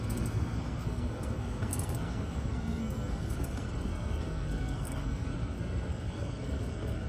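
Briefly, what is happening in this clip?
Steady low rumble of street traffic, cars passing and running without a break, with a few faint ticks scattered through it.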